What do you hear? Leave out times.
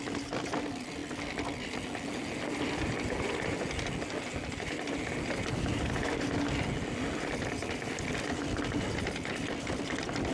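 Electric mountain bike riding down a dirt singletrack: tyres rolling over the dirt, with knocks and rattles from the bike as it hits bumps.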